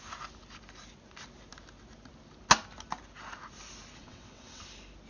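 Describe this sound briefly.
Olympus SuperZoom 80G compact 35mm film camera being handled: scattered sharp plastic clicks and snaps from its back door and body.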